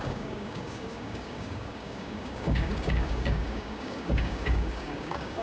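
Hand weaving at an upright kilim loom: light handling of the wool warp and weft, with a run of about half a dozen dull knocks, the loudest about halfway through.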